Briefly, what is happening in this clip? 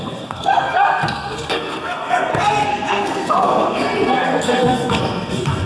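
A basketball bouncing on a hardwood gym floor during play, with voices calling out across a large echoing hall.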